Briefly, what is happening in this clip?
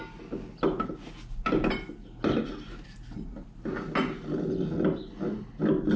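Metal clinks and knocks as a steel cylinder sleeve with its piston is handled and set down into the cast-iron cylinder block of an International 986 tractor engine. There are about eight separate strikes at uneven intervals, some ringing briefly.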